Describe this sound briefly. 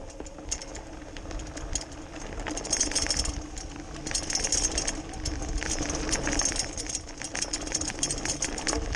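Electric BMX bike ridden fast over a dirt and gravel trail: a steady electric motor hum under tyre noise, with the bike rattling and clicking over bumps and stones.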